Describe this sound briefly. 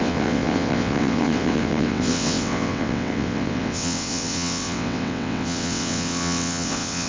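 Train running on the rails.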